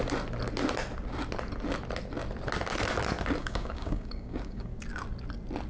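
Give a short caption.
Panera Bread crunchy potato chips bitten and chewed close to the microphone. There are two rounds.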